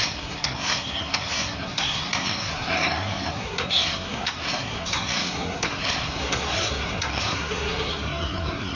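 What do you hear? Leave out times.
Banana slices frying in a large kadai of hot oil while a long-handled perforated metal skimmer stirs and scoops them, clinking and scraping against the pan in many short irregular clicks. A steady low rumble of street traffic runs underneath.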